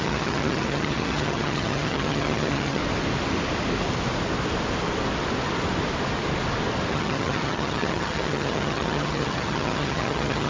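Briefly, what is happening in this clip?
Headwater mountain stream rushing in a loud, steady wash of water noise.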